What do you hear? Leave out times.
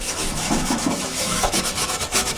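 Grill being scrubbed with soap powder and bleach: a continuous run of quick scrubbing strokes.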